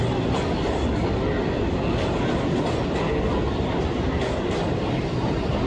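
NYC Subway R62-series (3) train pulling out of an underground station past the platform. The cars make a steady rumble, with wheels clicking over rail joints now and then.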